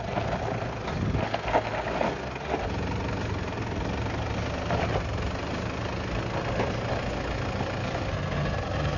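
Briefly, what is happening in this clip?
A 90 Series Toyota Land Cruiser Prado's engine running steadily at low revs as the 4x4 crawls slowly over a rutted dirt trail, with intermittent crunching of dirt and stones under the tyres.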